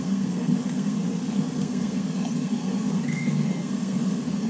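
Steady machine hum with a hiss over it, and a brief faint high tone a little past three seconds in.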